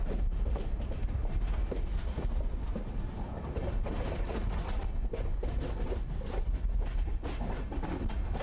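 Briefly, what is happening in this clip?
Deccan Express passenger train running at speed, heard from on board: a heavy rumble with the wheels clattering over rail joints.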